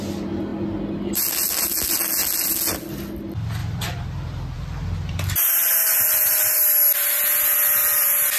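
Arc welding on steel angle-iron lathe bed rails, a crackling arc for about a second and a half. From about five and a half seconds in, an angle grinder with a flap disc grinds the welded rails: a loud steady hiss with a steady whine.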